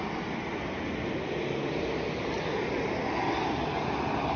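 Two pickup trucks, a Toyota Hilux and a Ford Ranger, straining against each other in a tug of war. Their engines run hard under full load and their tyres spin and scrabble on loose gravel, in a steady, unbroken mix of engine and tyre noise.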